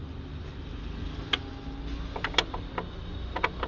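Several sharp clicks and light taps, in small clusters starting about one and a half seconds in, over a low steady hum.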